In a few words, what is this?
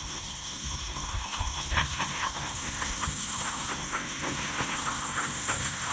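cicada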